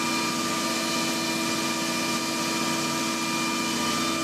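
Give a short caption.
Large main engine running steadily, a drone of several held tones.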